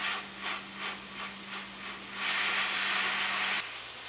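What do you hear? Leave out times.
Gravity-feed airbrush spraying paint in short spurts of hiss.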